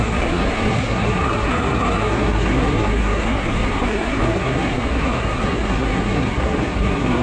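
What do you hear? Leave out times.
Interior running noise of a JR 203 series EMU motor car at speed: steady rail and wheel rumble with a thin high whine that drifts slowly lower in pitch.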